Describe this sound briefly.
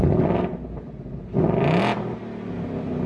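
2024 Ford Mustang GT's 5.0 L V8 running through factory Dark Horse quad-tip axle-back exhaust. It is held at raised revs.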